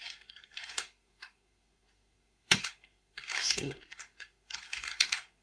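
Computer keyboard typing in short bursts of keystrokes, with a pause of about a second in the middle broken by one sharp key click before the typing picks up again.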